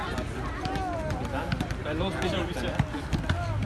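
Background chatter of children's voices, with scattered light taps and thuds of footballs against players' shoes.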